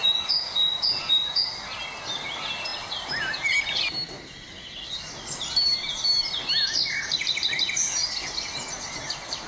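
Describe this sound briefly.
Small birds chirping and calling throughout, many short sweeping notes with a rapidly repeated high note among them, over a low steady background hiss.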